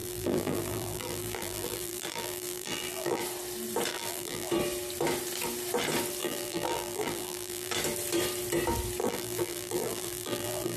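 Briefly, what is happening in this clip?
Onion and garlic sizzling in hot oil in a nonstick frying pan while a spatula stirs them, scraping and knocking against the pan in quick runs of clicks.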